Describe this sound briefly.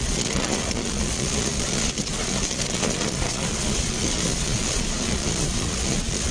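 Steady rain pattering on the roof and windshield of a moving Mitsubishi Mirage, heard from inside the cabin over the low rumble of the car driving on a wet road.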